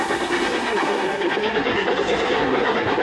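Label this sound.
steam locomotive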